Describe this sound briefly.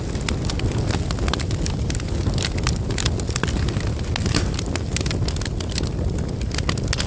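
Wood fire in a fire pit crackling.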